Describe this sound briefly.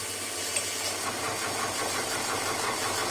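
Vertical milling machine running with a large cutter machining an aluminium billet under hand feed, a steady cutting and motor sound with a rattly edge.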